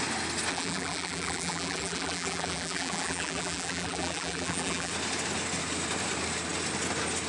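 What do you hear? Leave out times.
Tractor-driven hay baling machinery running: a steady, dense mechanical clatter over an engine drone.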